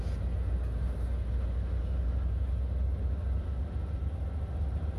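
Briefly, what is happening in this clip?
Freight cars rolling across a steel railroad bridge: a steady low rumble of wheels on the rails, with a few faint sharper clanks.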